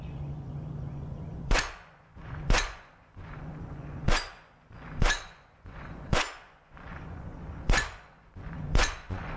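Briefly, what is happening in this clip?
Taurus TX22 Competition .22 LR semi-automatic pistol firing a full 16-round magazine with no failures.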